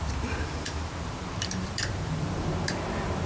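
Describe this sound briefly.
Scattered light metallic clicks as an Allen key works the mounting bolts of a Promax disc brake caliper on a bicycle fork.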